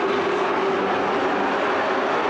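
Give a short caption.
Several dirt-track race trucks running hard around the oval, their engines blending into a steady, loud drone as the pack goes by.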